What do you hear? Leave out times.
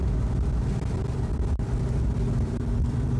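Fiat Coupe at motorway cruising speed, heard from inside the cabin: a steady low rumble of engine and road noise.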